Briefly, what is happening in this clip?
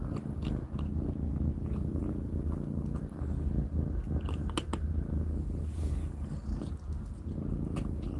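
Kittens purring steadily while they eat, with scattered crunchy clicks of chewing.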